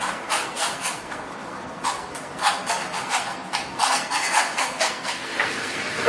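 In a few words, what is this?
hand tool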